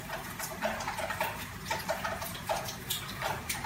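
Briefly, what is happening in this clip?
Crochet hook and yarn being worked in single crochet.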